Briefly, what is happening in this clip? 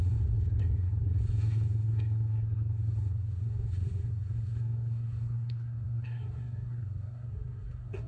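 A road vehicle going by.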